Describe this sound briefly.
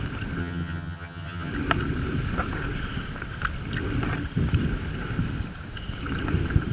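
Sea kayak being paddled.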